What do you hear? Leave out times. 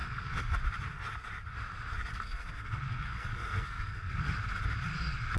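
Wind buffeting the camera microphone during a downhill ski run, with skis hissing and scraping over packed snow.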